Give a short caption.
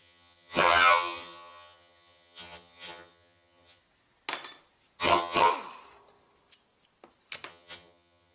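Impact wrench running the half-inch cover bolts out of a Ford 8.8 differential housing in repeated short bursts, several of them dying away with a falling whine as the tool spins down.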